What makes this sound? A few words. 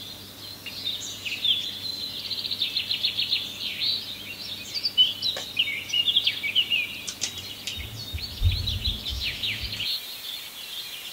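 measuring spoon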